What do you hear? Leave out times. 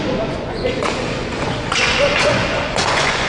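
Ball hockey play in an echoing arena: repeated sharp clacks and thuds of sticks striking the plastic ball and the ball hitting the boards, with players shouting to each other.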